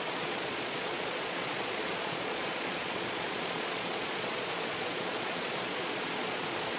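Steady, even rushing of flowing river water.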